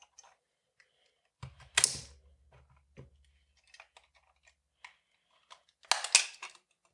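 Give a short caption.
Plastic case of a replacement Sony NP-F970 camera battery cracking and snapping as water-pump pliers squeeze and pry its glued seam apart.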